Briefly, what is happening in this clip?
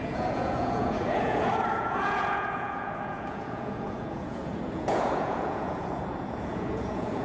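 Curlers' voices talking indistinctly across an echoing curling rink.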